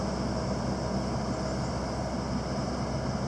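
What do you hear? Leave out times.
Komatsu PC78 hydraulic excavator running steadily, its diesel engine and hydraulics working as the arm and quick coupler are operated. A few short sharp metallic clicks.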